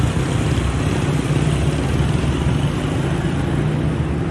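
Steady hum of vehicle engines from street traffic, cars and a motorcycle running close by, with a constant low rumble.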